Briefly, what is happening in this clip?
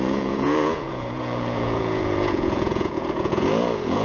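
Dirt bike engine on the trail, revving up and dropping back again and again as the throttle is opened and shut. On the falling stretches the Rekluse auto-clutch stays locked, so the engine is braking the bike.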